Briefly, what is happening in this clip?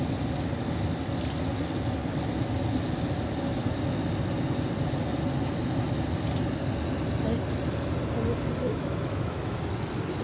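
Passenger train running along the track, heard from inside a Skyline dome car: a steady rumble of wheels and car body.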